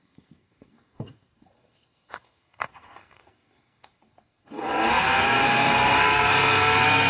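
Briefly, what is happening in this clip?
Scattered knocks and clicks as a cedar blank is fitted between the centres of a wood lathe.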